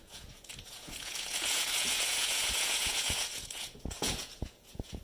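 Crinkle material inside a puppy's plush toy crackling steadily for about three seconds as the dog chews and noses at it, then a few sharp clicks.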